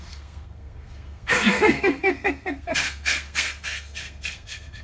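A man laughing: a loud burst of quick pitched 'ha' pulses starts about one and a half seconds in, then trails into breathy, hissing pulses at about four a second.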